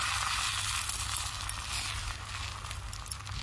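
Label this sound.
frying food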